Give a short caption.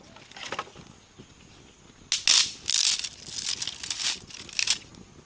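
Dry sticks being snapped and broken by hand, sharp cracks at irregular intervals.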